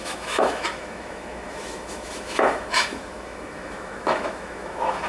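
Chef's knife cutting through eggplant and striking the cutting board: about five separate slow cuts spread a second or so apart, the sharpest about two and a half seconds in.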